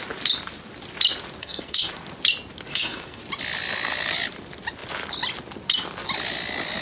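About seven short, sharp, high chirps spaced irregularly, with two stretches of dry rustling in leaf litter, one about halfway through and one near the end.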